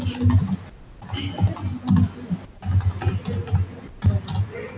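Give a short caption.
Computer keyboard being typed on in irregular bursts, picked up over a video call.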